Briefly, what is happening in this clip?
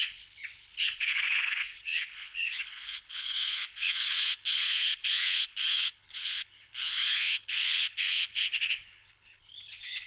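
Eurasian magpie chattering.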